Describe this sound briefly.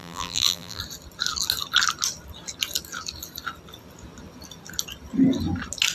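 Close-miked crunchy chewing of raw green salad vegetables.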